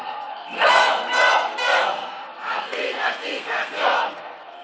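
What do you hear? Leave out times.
A large crowd of demonstrators chanting a slogan in unison.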